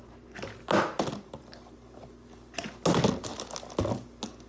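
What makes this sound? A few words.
spinning toy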